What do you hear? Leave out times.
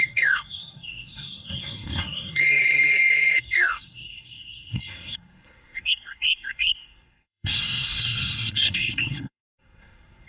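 Common iora (sirtu/cipoh) calls: harsh rasping chatters alternating with clear whistles. Some whistles are held level and end in a falling slur; others are quick rising notes, in short bursts with silent gaps between.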